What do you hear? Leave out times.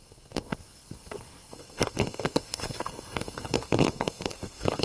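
Irregular clicks, taps and knocks of hands handling things.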